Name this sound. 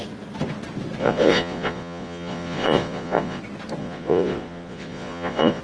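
glass bowl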